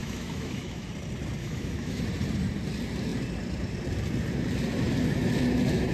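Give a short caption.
Class 37 diesel locomotives with English Electric V12 engines passing at close range under power.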